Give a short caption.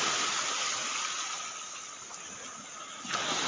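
Small waves breaking on a sandy beach and washing up the shore.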